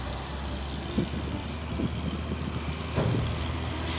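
Heavy dump trucks' diesel engines rumbling steadily as they drive past, with a brief hiss near the end.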